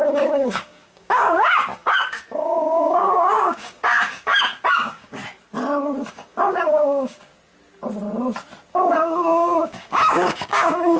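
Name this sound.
dog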